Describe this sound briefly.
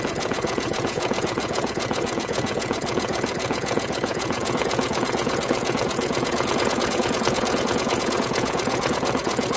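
Embroidery machine stitching out a design: a fast, steady, even run of needle strokes.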